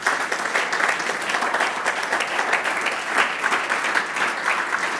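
Audience applauding: many hands clapping in a dense, even patter that eases off near the end.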